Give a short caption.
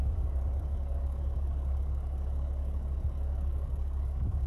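Land Rover Defender 110 engine idling while stopped, a steady low hum with faint hiss over it.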